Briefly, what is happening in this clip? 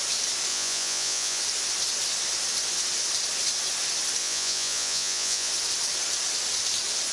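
Thunderstorm: thunder rumbling and fading over the rain.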